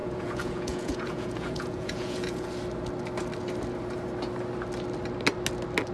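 Steady electric hum of a workshop machine, with a few light clicks and knocks about five seconds in.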